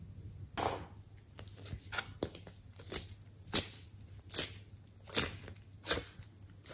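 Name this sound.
clay in mold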